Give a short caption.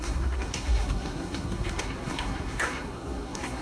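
A dog chewing on a raw oxtail: faint, irregular clicks and crunches of teeth working on the meat and bone.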